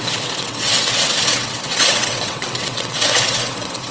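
Iridescent cellophane wrap crinkling and rustling in the hands as it is gathered and tied shut around the egg, with several louder rustles.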